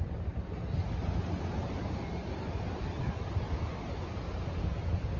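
Ocean surf breaking and washing around, with wind rumbling on the microphone: a steady rushing noise.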